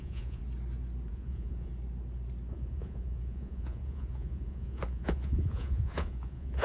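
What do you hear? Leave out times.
A steady low hum under soft, scattered clicks and rustles of trading cards and foil packs being handled.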